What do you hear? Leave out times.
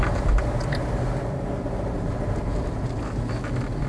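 Steady engine and road noise heard from inside a car driving a winding road.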